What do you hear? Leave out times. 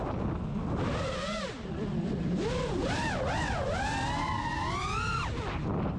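Five-inch FPV freestyle quadcopter's motors whining, the pitch sweeping up and down constantly with the throttle, over a heavy rumble of wind on the onboard camera.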